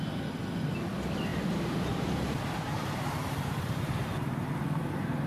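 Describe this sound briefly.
Steady rumble of road traffic passing close by, engines and tyres running continuously.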